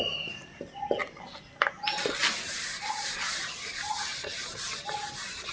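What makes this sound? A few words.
whiteboard eraser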